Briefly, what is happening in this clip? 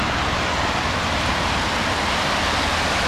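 Swollen, muddy river in flood rushing steadily past its bank, a constant wash of water noise, with a low wind rumble on the microphone.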